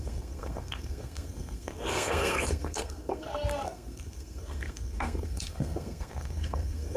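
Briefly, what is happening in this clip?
Close-miked eating of mutton curry and rice by hand: wet chewing, biting and lip smacks.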